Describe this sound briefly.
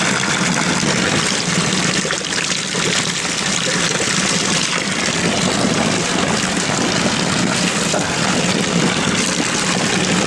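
A steady gush of water pouring from a pipe spout and splashing onto the wet ground below.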